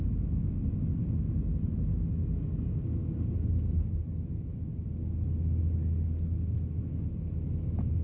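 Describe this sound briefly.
Boeing 737-700's CFM56-7B turbofan engines at takeoff thrust, heard inside the cabin over the wing.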